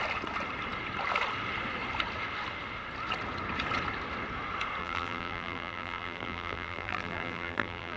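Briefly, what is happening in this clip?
Small sea waves sloshing and lapping against a camera held at the water's surface, with short splashes now and then over a steady hum.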